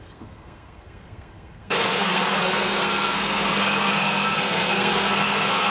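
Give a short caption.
Benchtop table saw running steadily with a high motor-and-blade whine.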